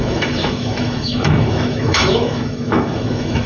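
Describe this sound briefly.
A cloth wiping a wet stainless-steel gas stovetop dry.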